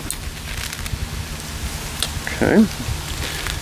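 Metal climbing hardware clicking as an ISC / Singing Tree Rope Wrench ZK2 is worked onto the rope: one sharp click shortly after the start and another a little over two seconds in.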